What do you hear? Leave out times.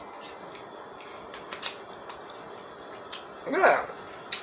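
A few light, scattered clicks of a metal fork against a paper plate as spaghetti is stirred, over a low steady background hiss.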